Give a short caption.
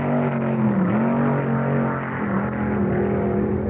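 Rail dragster's engine running hard down the drag strip.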